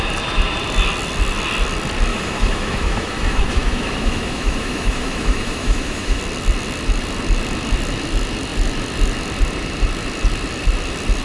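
Steady rush of water at a low river dam, with a soft regular thumping about twice a second.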